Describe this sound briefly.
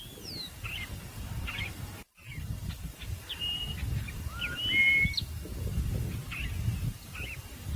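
Scarlet-headed blackbird (cardeal-do-banhado) singing.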